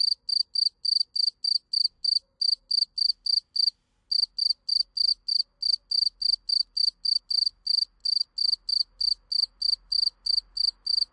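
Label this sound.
chirping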